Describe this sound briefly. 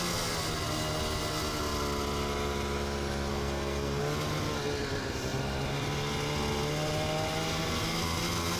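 2004 Polaris RMK 800 snowmobile's two-stroke twin engine running under way.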